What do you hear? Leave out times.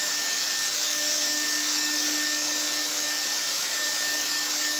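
Handheld electric ULV cold fogger running steadily while spraying disinfectant mist: its blower motor gives a loud, even hiss with a steady hum and a thin whine.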